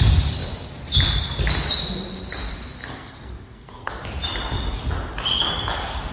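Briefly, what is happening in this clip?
Table tennis rally.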